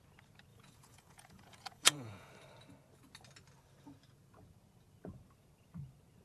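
Small metallic clicks and rattles of a lip-grip fish gripper and hanging scale as they are clamped onto a bass's jaw and lifted to weigh it. About one and a half seconds in there is one sharp click with a brief ring, and later there are a couple of soft knocks.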